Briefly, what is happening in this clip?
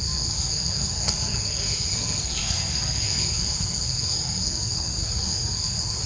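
Steady chorus of forest insects shrilling in two high, even tones, over a low steady rumble.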